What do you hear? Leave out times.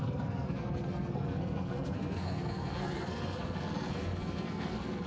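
Grass chopper driven by a 6.5 hp petrol engine, running steadily at speed while its blades shred grass.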